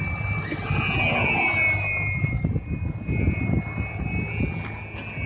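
Whine of an RC aerobatic model airplane's motor and propeller in flight. It swells about a second in, then eases, over a low rumble.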